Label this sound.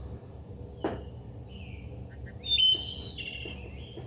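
bird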